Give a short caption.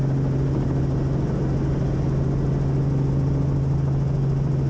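Helicopter running steadily: a loud, unchanging drone of rotor and engine, dominated by a strong low hum with a rumble beneath.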